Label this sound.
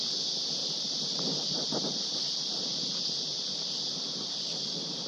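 insects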